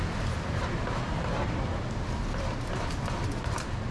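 Irregular sharp taps and clicks of a knife cutting pineapple on a plastic cutting board, with plastic clamshell boxes being handled, over a steady low rumble of street noise.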